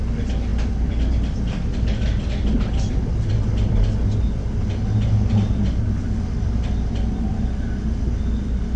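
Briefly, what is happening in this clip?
Electric commuter train running, heard from inside the passenger car: a steady low rumble of wheels on rails.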